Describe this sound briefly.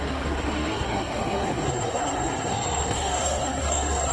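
Class 150 Sprinter diesel multiple unit's underfloor diesel engines running with a steady low hum as the train draws slowly along the platform.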